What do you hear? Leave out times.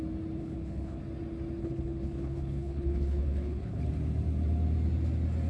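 Train pulling away from a station, heard from inside the carriage: low running rumble under a motor whine that climbs slowly in pitch.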